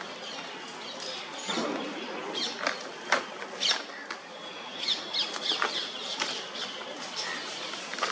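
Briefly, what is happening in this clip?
Two blackbuck bucks fighting: several sharp clacks of their horns knocking together over steady scuffling and scraping of hooves in dry dirt. Birds chirp faintly in the background.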